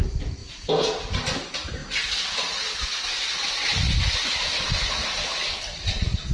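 Water from a hose gushing into a metal basin, a steady rush that starts about two seconds in and stops shortly before the end. A few knocks and clatter come before it.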